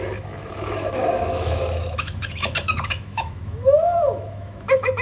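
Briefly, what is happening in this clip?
Recorded animal calls played through the small speaker of a LeapFrog 100 Animals Book as its pictures are touched.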